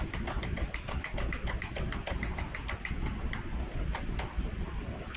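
Computer keyboard keystrokes typing a run of entries in quick succession, about four clicks a second, thinning out to scattered clicks in the second half.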